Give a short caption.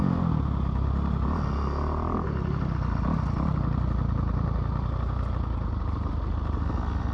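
Dirt bike engine running, its revs rising and falling several times.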